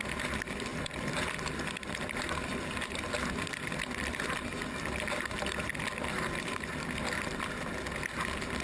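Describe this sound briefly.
Wash water from a Gorenje GS 53314 W dishwasher's spray arms spraying over the racks and dishes, heard from inside the wash tub as a loud, dense rushing.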